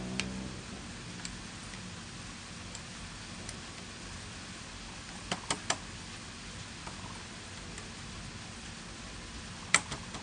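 A few sharp metal clicks and clinks from the rear wheel and axle parts of a Honda motorcycle being handled and refitted by hand: three close together about halfway through and a louder one near the end, over a steady hiss.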